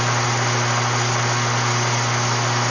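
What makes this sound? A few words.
lathe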